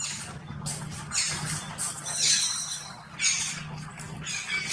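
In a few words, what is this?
baby monkey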